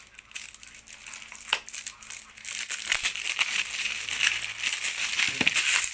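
Packaging crinkling and rustling with small crackles as a parcel is handled, busiest in the second half as a security-seal mailer envelope is laid down and handled.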